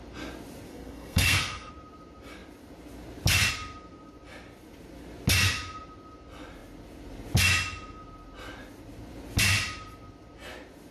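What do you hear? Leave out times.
A barbell loaded with bumper plates coming down on a rubber gym floor on each deadlift rep.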